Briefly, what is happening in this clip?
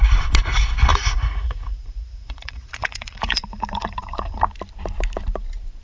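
A camera plunged into lake water.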